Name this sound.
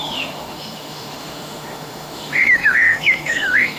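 songbird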